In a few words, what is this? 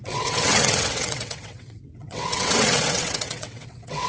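sewing machine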